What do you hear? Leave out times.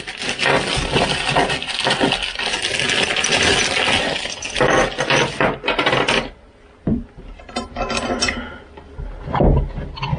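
A plastic hardware bag rustles, and small metal nuts and washers clink as they are tipped out onto a wooden workbench. Scattered knocks come from the parts being handled.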